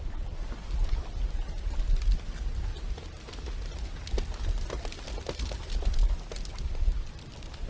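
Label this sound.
flowing water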